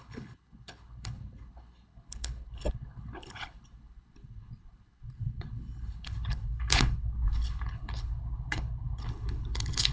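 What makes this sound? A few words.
card handling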